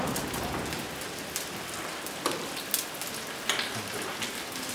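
Molten bell metal running into a bell mould during the pour: a steady hiss with many sharp crackles and pops.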